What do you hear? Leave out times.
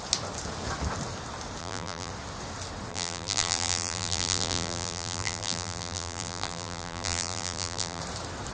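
Meat frying in hot oil in an aluminium pot, sizzling with many small crackles while a metal slotted spoon stirs it. Late on, a louder hiss surges as water is poured onto the hot meat.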